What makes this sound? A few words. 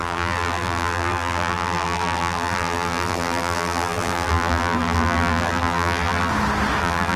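traffic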